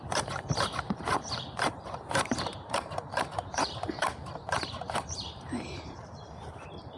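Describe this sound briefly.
A car drives past and fades away.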